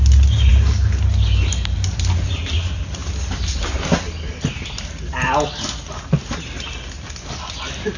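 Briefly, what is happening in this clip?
Scuffs, knocks and scrapes of someone scrambling over rock with a phone in hand, the handling rubbing against the microphone, with a few faint low voices now and then.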